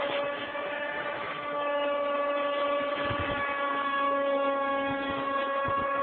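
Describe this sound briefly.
Electric motor and propeller of a Beta 1400 radio-controlled model plane in flight: a faint, steady whine that swells and eases slightly as the plane moves about the sky.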